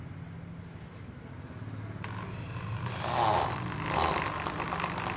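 AEG SB 500 RE electric drill turning a 25 mm wood auger bit into a wooden plank. The bit bites in unevenly from about three seconds in, then the drill cuts steadily and much louder just before the end.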